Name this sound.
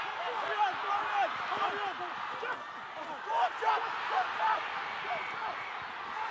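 referee whistle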